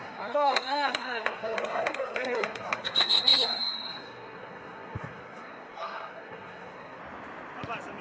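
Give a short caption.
Footballers shouting during play, with a few sharp knocks of the ball.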